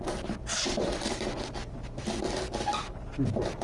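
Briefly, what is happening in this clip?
A wooden pestle pounding chilies with salt and vinegar in a ceramic bowl: irregular knocks and wet mashing, some strokes harder than others.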